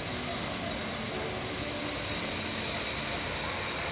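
Large park fountain running: a tall water jet and a ring of sprays falling back into the pond, making a steady rushing hiss of water.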